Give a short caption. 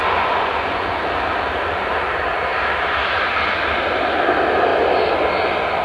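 Boeing 757-200 freighter's twin Rolls-Royce RB211 turbofans at take-off thrust during the take-off roll.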